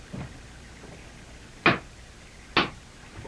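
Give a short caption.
A series of sharp knocks and clicks, about eight, irregularly spaced: one alone.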